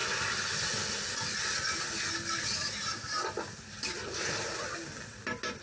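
Curry in a metal kadai sizzling just after water has been poured onto the fried masala, the hiss fading during the second half, while a metal spatula stirs and scrapes the pan. The spatula knocks against the kadai several times, with two sharp knocks close together near the end.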